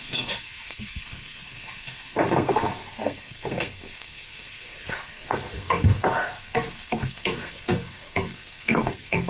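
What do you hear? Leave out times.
Diced onion sizzling in butter and oil in a non-stick frying pan.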